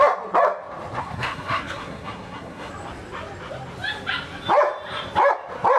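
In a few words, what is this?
dog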